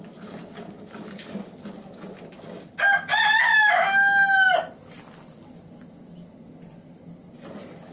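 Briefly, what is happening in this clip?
Cow being milked by hand: repeated squirts of milk hitting the milk in a plastic bucket, over steady cricket chirring.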